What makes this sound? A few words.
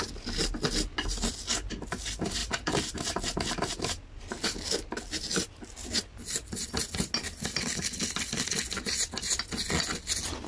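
toothbrush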